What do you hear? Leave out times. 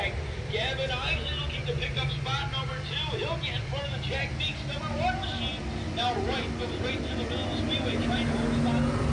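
A field of dirt-track race cars running at speed after a restart to green.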